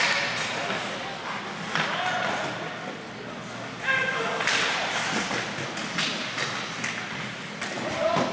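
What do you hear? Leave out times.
Ice hockey game play: repeated thumps and knocks of the puck, sticks and players against the boards and ice, with indistinct shouting from players and spectators.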